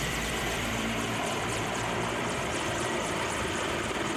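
Mil Mi-24 attack helicopter hovering low and lifting off: steady, loud rotor and turbine noise.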